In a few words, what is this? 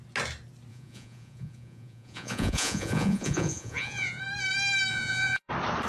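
cat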